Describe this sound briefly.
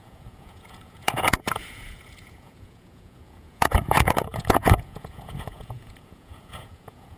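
Water lapping at a small boat, broken by several sudden sharp splashes and knocks.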